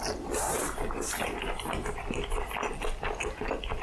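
A person chewing a mouthful of eel nigiri sushi: quiet mouth sounds with many small clicks.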